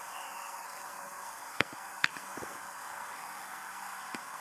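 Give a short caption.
Football being struck during goalkeeper drills.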